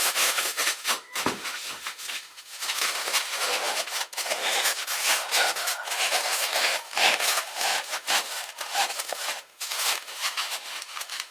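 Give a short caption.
Rapid, irregular abrasive rubbing strokes on a hard surface.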